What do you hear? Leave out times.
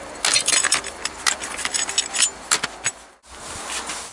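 Clicks and scrapes of a metal pick working over loose rusty iron scale parts in a plastic tray.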